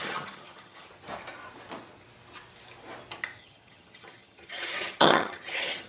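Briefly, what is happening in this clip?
Band clamp being fitted around a mitred wooden frame: its webbing strap rustles and drags and its corner blocks knock against the wood.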